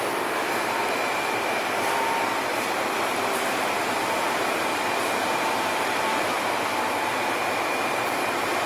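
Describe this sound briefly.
MTR M-Train interior.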